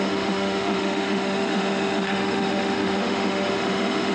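Countertop electric mixer running steadily, its motor humming as the beater works melted butter, sugar and egg in a stainless-steel bowl.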